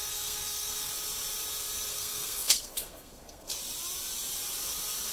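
Electric drill with a mixing paddle running at low speed, about 500 rpm, stirring freshly combined epoxy resin and hardener. It stops with a sharp click about two and a half seconds in, starts again about a second later, and stops again with a click near the end.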